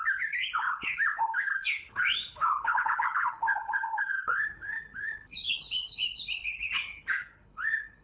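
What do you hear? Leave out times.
White-rumped shama calls used as a trapping lure: near-continuous fast runs of short chirps and harsher notes.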